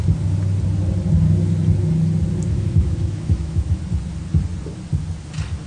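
Microphone handling noise: a low rumble with irregular dull thumps, as a desk microphone is knocked or handled, over a steady low hum.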